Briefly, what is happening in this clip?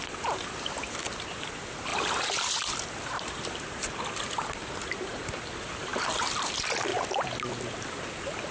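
Shallow forest stream trickling quietly.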